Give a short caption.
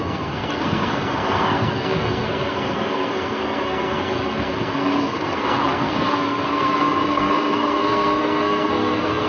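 Sur-Ron X electric dirt bike's motor and drivetrain whining under way, a cluster of steady tones whose pitch follows road speed.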